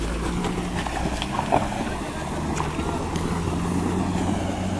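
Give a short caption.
Mahindra Thar 4x4 engine running as it wades through a fast-flowing shallow river, with water splashing around the wheels. The engine hum is steady and shifts in pitch a few times.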